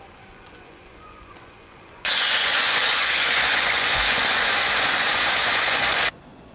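Teriyaki-marinated chicken breasts sizzling loudly in a hot frying pan. The sizzle starts suddenly about one and a half seconds in and cuts off suddenly about a second before the end.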